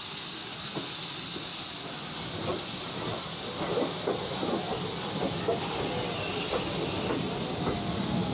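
Steady hiss of steam from steam locomotives at a station. From about two and a half seconds in, GWR 2-6-0 No. 9351 and its coaches roll slowly past, making irregular clanks and knocks from the wheels and running gear, with faint squeals.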